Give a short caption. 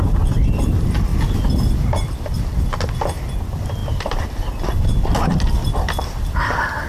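A towel rubbing over a wet German shepherd's coat, with dense rubbing and handling noise close to the microphone and scattered knocks and clicks.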